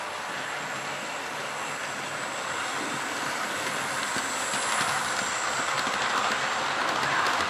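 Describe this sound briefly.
OO gauge Hornby model of an LNER P2 steam locomotive hauling a rake of coaches along the track.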